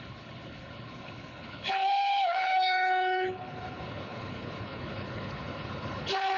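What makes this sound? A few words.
train horn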